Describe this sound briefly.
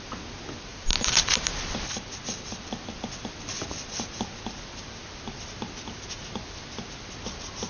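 Stylus writing on a tablet: faint scattered taps and scratches of the pen tip as words are handwritten.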